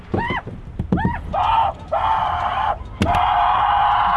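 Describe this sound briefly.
A man screaming in panic.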